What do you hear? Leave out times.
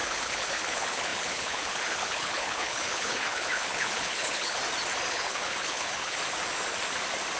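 Shallow stream babbling steadily as water ripples over a gravel bed and around a snag of debris, with a few faint, short high chirps above it.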